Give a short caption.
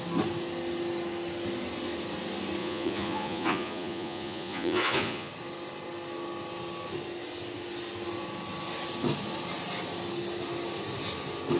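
ZC4-10 automatic interlocking compressed earth brick machine running: a steady motor hum with a high whine, and scattered metallic clanks and knocks.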